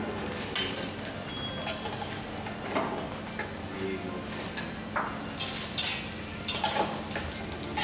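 Metal spatulas and tongs clinking and scraping against a steel flat-top griddle and steel ingredient trays, with scattered sharp clanks over a steady low hum and a light sizzle of onions frying on the griddle.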